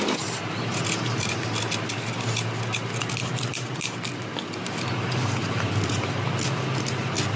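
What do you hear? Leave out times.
Electric scroll saw running and cutting a wooden horse shape.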